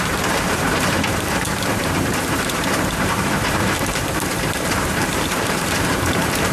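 Steady rain falling on and around the small wooden camper, heard from inside, with many single drops ticking through the hiss.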